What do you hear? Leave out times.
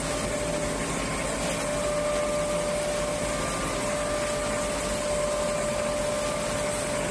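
Combined rice mill machinery running: a steady whir of electric motors, fans and belt-driven elevators with a constant high hum tone over it.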